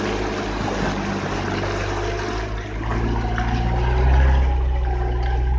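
Jeep engine running at low speed while its front tyre churns through shallow muddy water, with water sloshing and splashing around the wheel. The engine grows louder about halfway through.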